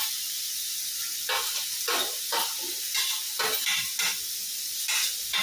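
Food frying in a pan with a steady sizzle while a metal spoon stirs it, knocking and scraping against the pan about ten times at uneven intervals.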